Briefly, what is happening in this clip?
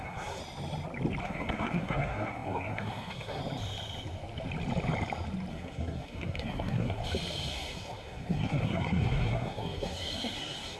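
Muffled underwater sound of scuba breathing through a regulator.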